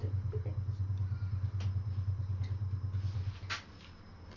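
A loud, steady low rumble like a motor running, which dies away about three seconds in, followed by a single sharp click.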